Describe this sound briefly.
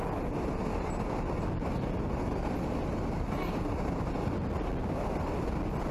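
Hurricane wind blowing steadily and buffeting the microphone, a dense low rumble that holds at one level throughout.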